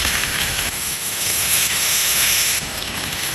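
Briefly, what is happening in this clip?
Salmon fillets sizzling on a hot stone slab over wood coals, in several separate bursts of hissing.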